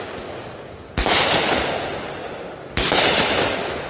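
Aerial fireworks going off: two sharp bangs about two seconds apart, each trailing off over about a second.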